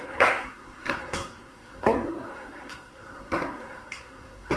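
Forks scraping and raking through buttered, steamed couscous grains in a large wooden dish, a series of short, irregular scratchy strokes.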